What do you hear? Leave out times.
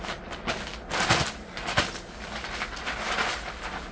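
Plastic sack of livestock-manure compost rustling and crinkling in irregular bursts as the compost is shaken out of it onto tilled soil, with a few footsteps on the soft ground.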